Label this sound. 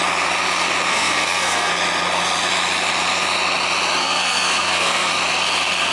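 tile plow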